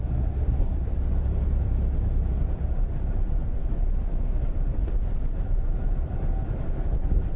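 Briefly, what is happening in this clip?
Semi truck cruising on a highway, heard from inside the cab: a steady low engine drone mixed with tyre and road noise.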